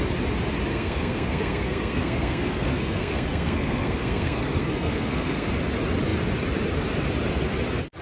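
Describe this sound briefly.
Whitewater rapids rushing over rock ledges: a loud, steady, deep rush of water.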